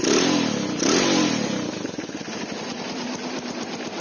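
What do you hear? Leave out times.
Honda Tiger's stock single-cylinder four-stroke engine.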